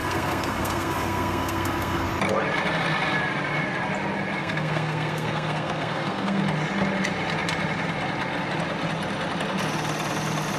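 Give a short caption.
Metal lathe drilling a bore in a spinning metal disc with a large twist drill: a steady machine whine with held high cutting tones.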